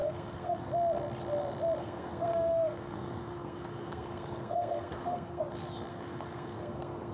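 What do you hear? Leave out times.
Eastern screech owl calling.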